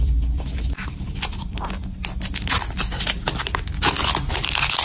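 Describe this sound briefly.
Plastic candy wrappers being torn open and crinkled by hand, with scattered clicks of handled plastic.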